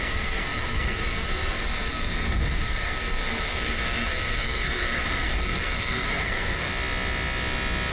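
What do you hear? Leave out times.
Electric dog-grooming clipper running steadily at a constant pitch as it trims the fur on a Shih Tzu's leg.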